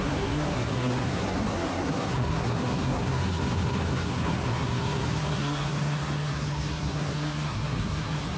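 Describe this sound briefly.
Steady rush of wind on the microphone over ocean surf breaking on the beach.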